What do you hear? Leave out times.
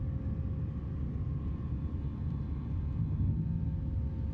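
Airliner jet engines and rushing air heard from inside the passenger cabin during the climb after takeoff: a loud, steady low rumble with a constant hum.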